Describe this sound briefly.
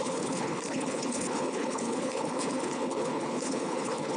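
Aluminium foil crinkling and crackling in short irregular bursts as it is crumpled and pressed by hand into a small mold shape, over a steady background hum.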